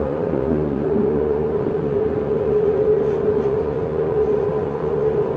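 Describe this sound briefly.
Ride noise inside a moving electric passenger train: a steady rumble with a motor whine that drifts slightly up and down in pitch, and a few faint light ticks.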